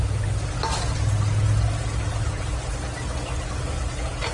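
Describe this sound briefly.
A metal spoon scooping and scraping thick cake batter out of a stainless steel bowl into a metal loaf pan.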